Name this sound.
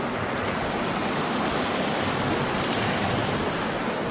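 stream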